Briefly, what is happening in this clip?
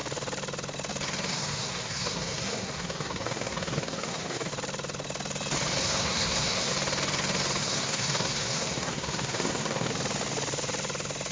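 AH-64 Apache attack helicopter running with its rotors turning: the hiss of its twin turboshaft engines over the regular beat of the main rotor.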